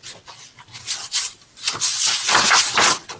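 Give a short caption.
Soft rustling and a few light knocks of a picture book being handled, picked up and its pages turned, in several short bursts.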